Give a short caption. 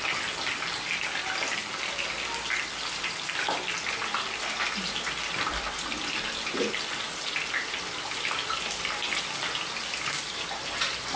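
Hot oil sizzling steadily with scattered small crackles and pops as chicken-stuffed chillies fry in a pan.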